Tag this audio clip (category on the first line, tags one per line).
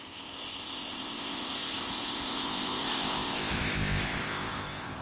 Sound effects > Vehicles
car
tampere